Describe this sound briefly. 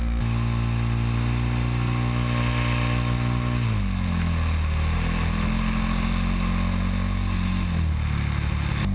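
Cessna light aircraft's piston engine and propeller droning steadily in flight, heard from a camera on the cabin roof with wind rushing over the microphone.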